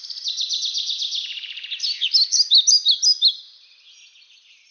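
Birdsong: a rapid high trill, then a run of quick down-slurred chirps, ending about three and a half seconds in.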